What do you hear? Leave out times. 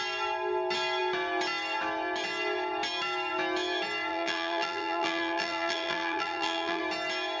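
The three church bells tuned d2, f2 and g-sharp2, cast by Fischer of Trnava, start ringing.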